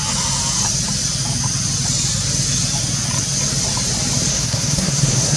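Steady low drone of an idling engine, with a faint high-pitched hum above it and a few faint short chirps.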